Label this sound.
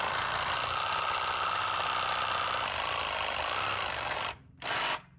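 power tool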